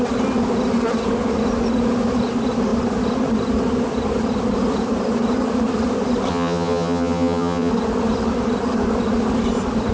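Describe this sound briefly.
Honeybees from an opened nucleus colony buzzing in a steady, even hum.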